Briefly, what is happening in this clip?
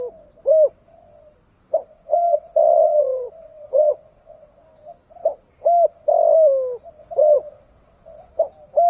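Spotted dove cooing in the fast, pressing 'thúc gù' style.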